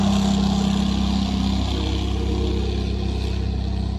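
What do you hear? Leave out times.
A Gator-Tail GTR 37 XD surface-drive mud motor's V-twin engine running flat out, driving an 18-foot aluminum SeaArk mud boat on a top-speed run.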